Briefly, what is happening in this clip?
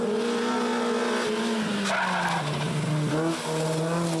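Honda Civic hatchback race car driven hard through a hairpin, its engine note climbing with the revs and tyres squealing as it slides through the bend.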